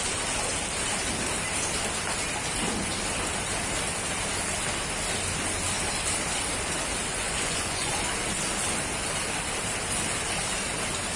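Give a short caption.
Steady rain falling on the leaves and branches of a papaya tree.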